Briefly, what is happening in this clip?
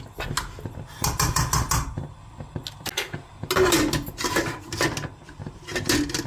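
Stainless-steel pressure cooker's lid being fitted and locked down: a string of metal clicks, knocks and light clatter.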